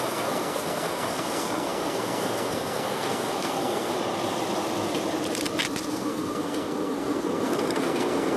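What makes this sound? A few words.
model train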